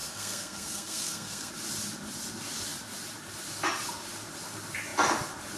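Cloth wiping a chalkboard in quick back-and-forth strokes, a faint rhythmic rubbing at about two strokes a second. Two sharp knocks come near the end, the second the louder.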